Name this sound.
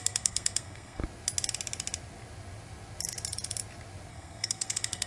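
fishing reel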